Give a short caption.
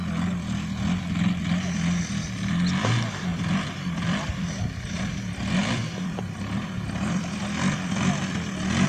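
Engine of a large radio-controlled model aircraft running at low throttle, a steady low drone.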